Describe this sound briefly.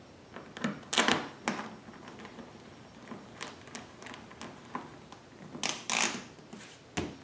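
Irregular clicks, taps and short scrapes of a hand tool working on a generator's plastic side cover as it is fastened back in place.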